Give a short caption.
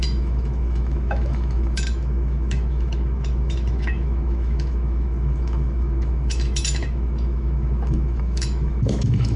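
Screwdriver tip and steel safety wire clicking and scraping against a cap bolt head on a steel brake drum: scattered light metallic clinks over a steady low hum.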